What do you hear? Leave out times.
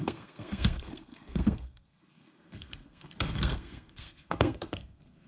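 A cardboard shipping box is handled and its packing tape cut with scissors: a run of irregular knocks, scrapes and rustles of cardboard and tape.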